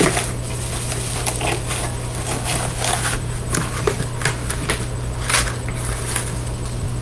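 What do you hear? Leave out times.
Handling noise as tumblers are moved about and set down: scattered light clicks and knocks with some rustling.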